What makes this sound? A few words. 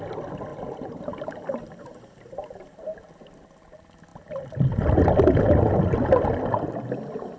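scuba bubbles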